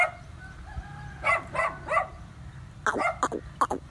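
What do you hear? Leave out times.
Ducks quacking.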